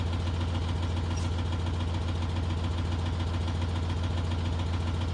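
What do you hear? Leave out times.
Log skidder's diesel engine idling steadily.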